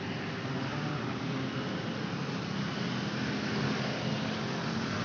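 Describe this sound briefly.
Steady road traffic noise, with the constant engine hum of passing cars and motorcycles.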